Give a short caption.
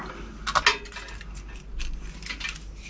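Small metal tools and parts being handled on a workbench: scattered light clicks and clinks.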